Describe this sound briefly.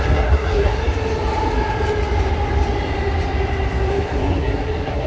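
Inside an electric commuter train slowing to a stop: the traction motors whine in several tones that fall steadily in pitch, under a constant low rumble of wheels on track.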